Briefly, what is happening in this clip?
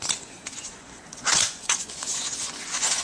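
Packaging of a clear keyboard cover being handled and pulled open by hand: irregular rustling and crackling of thin paper and plastic, with scattered sharp clicks.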